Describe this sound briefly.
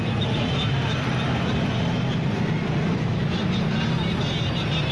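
Busy street traffic of motorcycles and auto-rickshaws running steadily.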